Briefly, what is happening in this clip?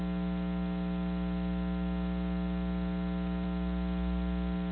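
Steady electrical mains hum with a buzz of many overtones on a dead broadcast feed carrying no programme sound.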